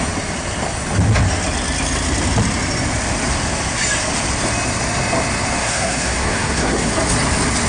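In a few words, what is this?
heavy machinery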